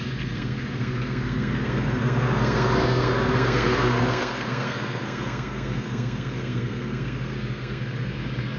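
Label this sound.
lawn mower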